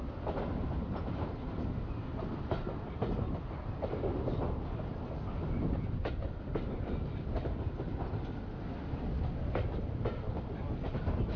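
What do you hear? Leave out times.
Railway carriage running along the track: a steady rumble with the clickety-clack of wheels knocking over rail joints.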